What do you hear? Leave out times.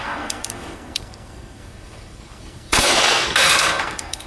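Ruger Single Six revolver firing .22 rimfire magnum.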